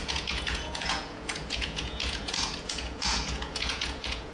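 Typing on a computer keyboard: a quick, uneven run of key clicks, with a few louder strokes.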